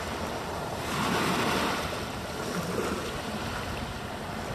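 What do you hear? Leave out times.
Small waves washing up a sandy beach.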